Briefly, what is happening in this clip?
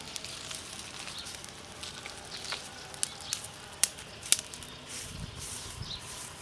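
Small open fire of dry leaves and twigs crackling, with irregular sharp pops over a steady hiss.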